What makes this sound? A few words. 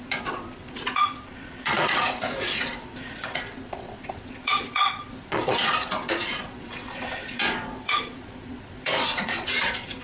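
spoon and pan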